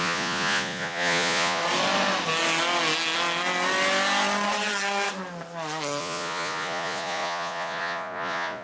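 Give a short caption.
Peugeot 206 rally car driven flat out on a tarmac stage, the engine revving high and dropping again and again with gear changes and lifts.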